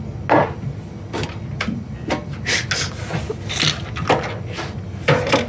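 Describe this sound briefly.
Scattered small clicks and knocks of things being handled and set down on a kitchen counter.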